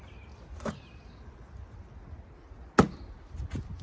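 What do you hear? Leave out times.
Bowie knife thrust into a cardboard target, repeated.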